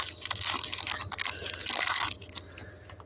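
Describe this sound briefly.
Foil trading-card pack wrapper crinkling and tearing as it is ripped open.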